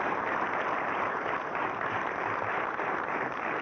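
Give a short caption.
Audience applauding: many hands clapping at once in a dense, steady wash.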